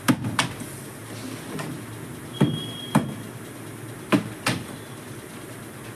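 A plastic water bottle being flipped and landing on a tiled floor three times, each landing a sharp knock followed by a second knock a moment later.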